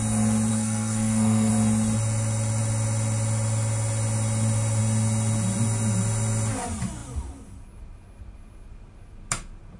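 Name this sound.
drill motor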